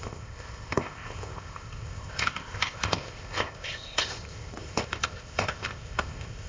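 A metal slotted skimmer clinking and knocking against an aluminium pot and the duck eggs in it as they are moved about in boiling water, in a quick irregular run of sharp clicks from about a third of the way in. Underneath, a steady low bubbling of the boiling water.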